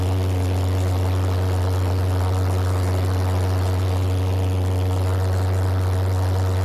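Jet-engine go-kart's pulse jets running with a steady low drone over a light hiss, holding an even level throughout.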